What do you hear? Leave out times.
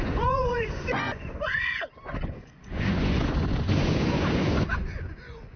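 Wind rushing hard over a ride-mounted camera's microphone as the Slingshot reverse-bungee capsule is launched skyward.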